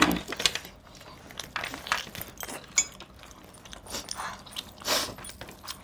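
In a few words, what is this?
eating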